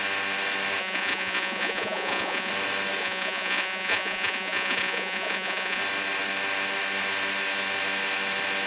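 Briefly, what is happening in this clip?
Quicksilver MX ultralight's two-stroke engine and pusher propeller droning at a steady cruise setting, heard from the open pilot's seat with wind rushing past.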